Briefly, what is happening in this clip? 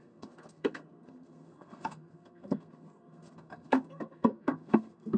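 Household items being picked up, moved and set down on a wooden shelf unit: scattered knocks, taps and clatters, a few of them louder thumps, over a faint steady hum.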